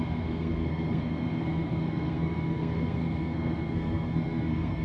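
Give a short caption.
Jet engine noise heard inside the cabin of a Boeing 737 climbing after takeoff: a steady deep drone with several thin, steady whining tones above it.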